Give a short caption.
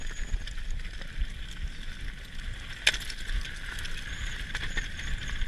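Mountain bike descending loose slate scree: tyres crunching and skidding over the stones and the bike rattling, with occasional sharp knocks and a low rumble.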